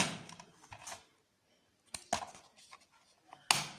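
Plastic DVD case being handled and opened: a sharp clack just after the start, lighter clicks around one and two seconds in, and another loud clack near the end.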